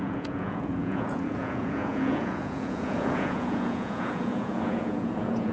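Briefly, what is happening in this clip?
Twin-engine fighter jet flying overhead: a loud, steady jet roar that starts abruptly.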